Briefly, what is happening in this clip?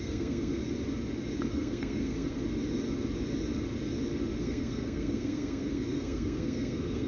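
Steady low room noise, a faint even hiss and hum with no distinct sounds in it.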